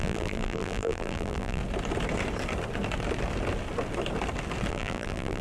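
Rain drops hitting a car's roof and windows, heard from inside the cabin: many irregular drop hits over a steady hiss, with no let-up.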